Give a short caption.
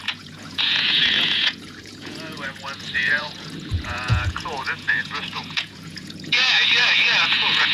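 Received 2-metre FM signal from a transceiver's loudspeaker: hiss limited to the voice band that cuts in and out abruptly as the squelch opens and closes, with a weak, garbled voice buried in the noise. A steady low hum runs underneath.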